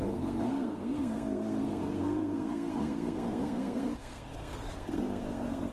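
KTM enduro dirt bike's engine revving up and down in quick waves as the rider works the throttle along a slick, rutted mud trail. It drops off about three and a half seconds in, then picks up again about a second later.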